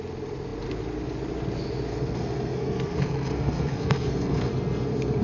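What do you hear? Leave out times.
Steady engine and road drone inside a moving car's cabin.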